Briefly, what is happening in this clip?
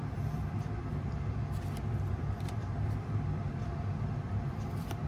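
Hockey trading cards handled and flipped through by hand, giving faint scattered clicks and slides over a steady low hum.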